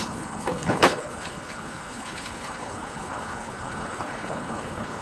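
A hand hammer knocking on steel pieces clamped in a bench vise. A short scrape at the start is followed, about a second in, by three sharp metal knocks within half a second, the last the loudest, over a steady background hiss.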